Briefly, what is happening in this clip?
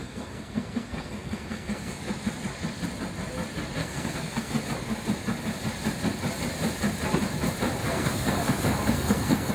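Two steam locomotives, led by LMS Stanier 8F No. 48151, working towards the listener.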